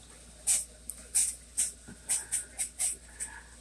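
O gauge toy train locomotive running on the loop, making a repeated little noise: short high-pitched chirps, two or three a second. The owner suspects its motor brushes need replacing.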